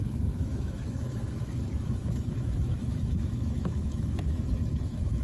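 Steady low rumble of wind on the microphone and water around a boat on open water, with a few faint clicks.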